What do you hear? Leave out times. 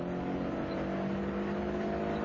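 Car engine at full throttle, heard from inside the cabin, accelerating hard through the gears on a quarter-mile run.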